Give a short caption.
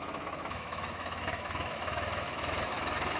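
Swaraj 744 FE tractor's three-cylinder diesel engine running steadily under way.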